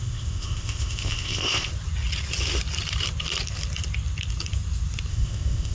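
Dry crackling and crunching as a baby macaque grips and mouths a thin vine among dry leaf litter, with a quick run of crisp clicks in the middle, over a low steady rumble.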